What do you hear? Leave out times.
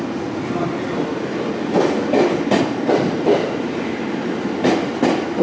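JR East Tohoku Line local electric train pulling out of the station past the platform, with a steady rumble. Its wheels knock over the rail joints in quick runs of clicks, clickety-clack, as each car rolls by.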